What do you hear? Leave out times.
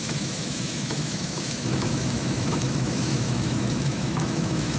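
Diced meat and carrots sizzling steadily in a hot frying pan while being stirred with a wooden spatula, with a few light taps and scrapes of the spatula against the pan.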